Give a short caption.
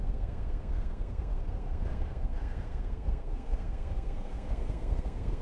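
Steady low rumble of wind on the microphone of a KTM 990 SMT motorcycle riding along at road speed, with the bike's running noise underneath.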